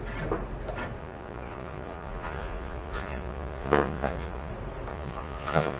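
A few light clicks and knocks, spaced a second or more apart, from hands handling a small antique Briggs & Stratton engine that is not running.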